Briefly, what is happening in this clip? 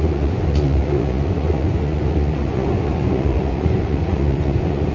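Steady low rumble of a station escalator's machinery, with the noise of a large hard-walled station hall.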